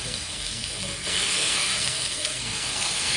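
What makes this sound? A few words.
frying meat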